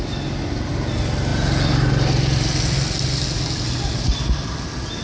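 A motor vehicle passing, its low engine hum swelling to a peak about two seconds in and then fading. A few short low knocks near the end.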